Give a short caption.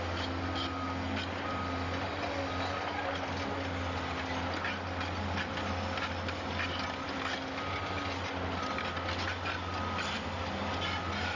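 Heavy diesel engine of a Cat 390D high-reach demolition excavator running steadily with a deep hum.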